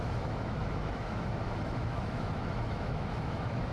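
Steady cabin noise of a car driving on snow-covered streets: a low road and engine rumble with a constant hiss.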